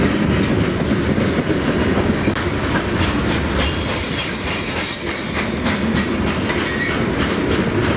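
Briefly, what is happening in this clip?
Coal hopper cars of a freight train rolling past, their wheels clicking over the rail joints.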